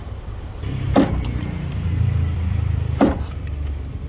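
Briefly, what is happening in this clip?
Axe chopping into wood.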